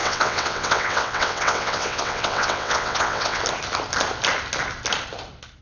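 Audience applauding: many hands clapping at once, thinning out near the end and then cutting off suddenly.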